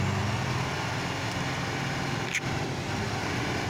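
Tata 3515 tipper truck's diesel engine running steadily while the truck is stuck in mud, with one short, sharp higher sound about two and a half seconds in.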